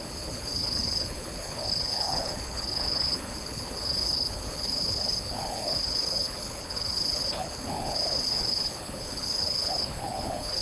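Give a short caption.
Insect chorus.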